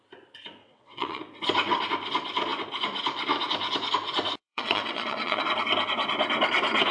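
Rapid, continuous scraping of a small file on a metal bead at a wooden jeweller's bench pin, starting about one and a half seconds in after a few light taps, with a brief break about four and a half seconds in.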